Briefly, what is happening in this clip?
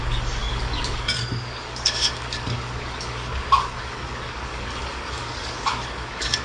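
Scattered clinks and taps of steel pieces being picked up and set down on a steel workbench, over a steady low hum.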